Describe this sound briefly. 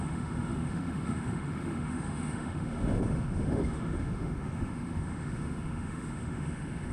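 Maxxi Bimo Evo Xtreme rice combine harvester running steadily as it harvests through the mud, growing slowly fainter as it moves away.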